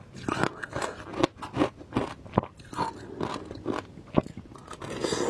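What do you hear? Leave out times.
Close-up crunching of shaved ice with passion fruit being chewed.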